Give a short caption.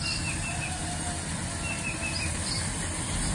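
Rice combine harvester's engine running with a steady low drone, with many birds chirping over the field in short repeated calls and a few longer whistles.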